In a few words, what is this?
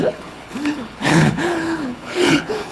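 breathing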